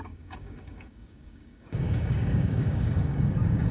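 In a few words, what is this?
traffic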